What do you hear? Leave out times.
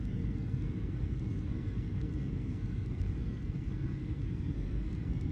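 Steady cabin noise of a jet airliner on approach to land: the turbofan engines and rushing air heard from inside the cabin as a low, even rumble.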